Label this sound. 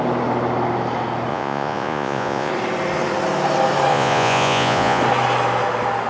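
helicopter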